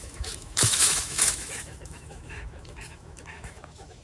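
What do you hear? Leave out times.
Rustling and crunching in dry leaf litter.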